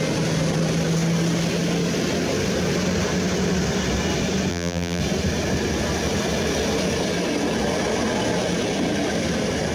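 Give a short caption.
PKP Intercity EP09 electric locomotive and its passenger coaches pulling slowly away from a station stop.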